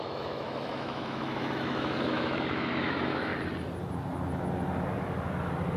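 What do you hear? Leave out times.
P-51C Mustang's Packard Merlin V-12 engine on low fly-by passes.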